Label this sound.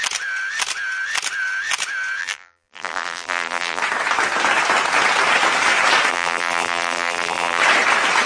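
camera shutter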